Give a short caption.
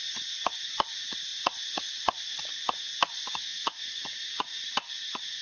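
A steady, high-pitched insect chorus.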